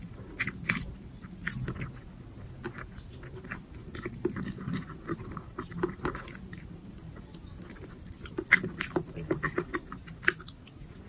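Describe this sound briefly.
Close-miked chewing and biting of braised pork humba eaten off the bone.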